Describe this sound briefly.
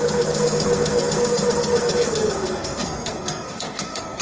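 A South Western Railway suburban electric train standing at the platform.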